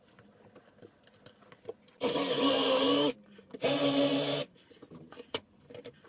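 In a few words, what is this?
cordless drill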